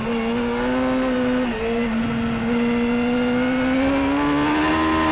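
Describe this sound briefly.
Racing superbike's engine recorded onboard.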